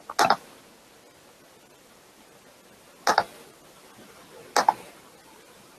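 Three short computer mouse clicks against near silence, each a quick pair of ticks.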